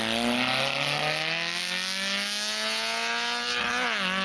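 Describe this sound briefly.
Racing car engine accelerating hard.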